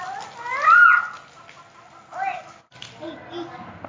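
A toddler's high voice calling out without words, rising and falling in pitch, loudest about a second in, with a shorter call about two and a half seconds in, over the faint hiss of water spraying from a garden hose.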